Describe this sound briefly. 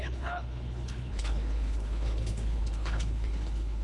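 Dongfeng truck's diesel engine idling steadily.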